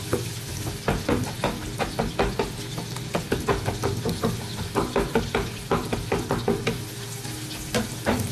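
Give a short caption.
Crumbled chorizo sizzling faintly in oil in a nonstick frying pan.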